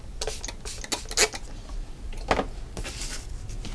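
Light clicks and taps of craft tools and a clear acrylic block being handled on a tabletop, a handful of separate knocks, with a brief soft hiss about three seconds in.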